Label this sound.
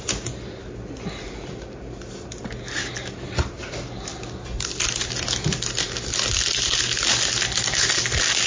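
card pack wrapper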